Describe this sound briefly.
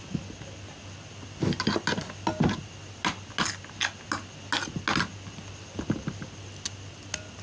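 Sharp clicks and taps of a utensil against a ceramic bowl, in quick clusters, as chopped pumpkin is added to beaten eggs.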